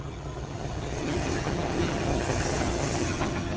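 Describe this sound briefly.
Aurizon diesel locomotives approaching and passing with a ballast train.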